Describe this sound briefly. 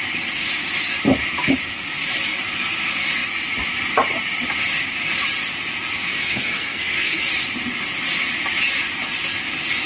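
Vertical bandsaw cutting wooden planks, a steady high hiss of the blade running through the timber. A few sharp knocks of wood pieces are heard.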